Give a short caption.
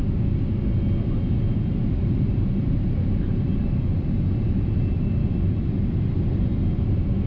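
Airliner cabin noise on the landing approach: a steady low rumble of the jet engines and rushing air, with a faint steady hum above it.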